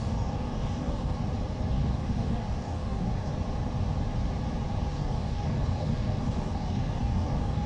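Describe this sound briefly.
Steady mechanical drone of workshop machinery: an even noise with several constant hum tones, unchanging throughout.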